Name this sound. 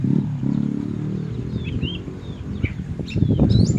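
magpie-robin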